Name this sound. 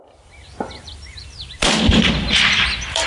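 rifle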